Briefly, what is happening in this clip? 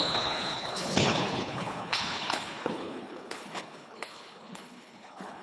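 Table tennis rally.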